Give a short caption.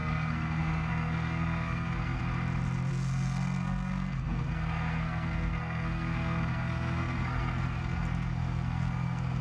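Suzuki GSX-R600's inline-four engine heard from onboard while riding, with wind rumble on the microphone.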